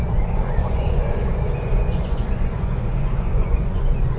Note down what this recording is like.
ambience at Moorlinse pond, place revisited on a warm spring evening, (Sony PCM D50, DPA 4060)